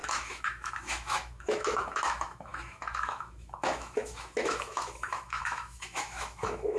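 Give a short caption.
Irregular rustling, scraping and clicking as a cardboard box of baking soda is handled and a metal spoon scoops from it.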